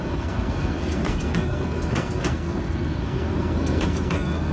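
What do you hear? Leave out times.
Diesel-hauled passenger train passing close by.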